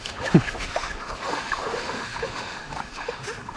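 Hands splashing and sloshing in shallow estuary water while picking fish out of a drag net, with irregular small splashes and drips. A brief falling sound about half a second in is the loudest moment.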